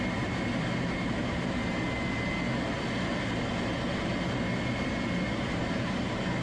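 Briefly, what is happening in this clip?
Steady in-flight noise of an aircraft heard from a camera mounted on its outside: a constant rush of engine and airflow with a low hum, and a high whine that wavers slightly in pitch.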